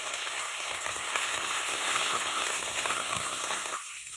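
Fresh curry leaves sizzling and crackling loudly as they hit hot oil, along with frying peanuts, mustard seeds and dals. The sizzle eases off a little near the end.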